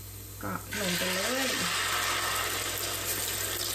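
Beaten egg and cha-om (acacia shoots) poured into a pan of hot oil. It starts a steady sizzle about a second in that keeps going as the omelette begins to fry.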